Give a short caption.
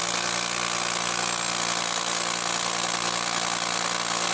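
National 24 V cordless concrete hammer drill boring into a granite block, running in bursts.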